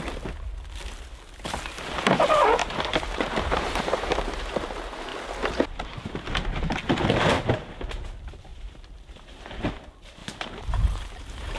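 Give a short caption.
Dead sticks being snapped and gathered, with footsteps through dry grass and brush: irregular rustling and crunching.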